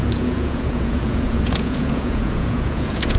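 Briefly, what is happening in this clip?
Coins clinking in the hand as change is sorted out to pay a vending machine.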